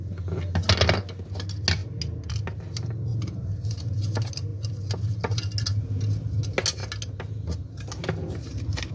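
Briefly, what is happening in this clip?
Small plastic clicks, taps and scrapes as the parts of a dome IP camera are handled, screwed and fitted together with a screwdriver.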